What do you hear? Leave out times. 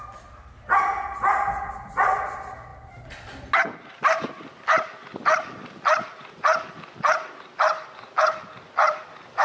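A protection-trained dog barks repeatedly at a helper in a bite jacket, in irregularly spaced barks that echo in a large room over a low background hum.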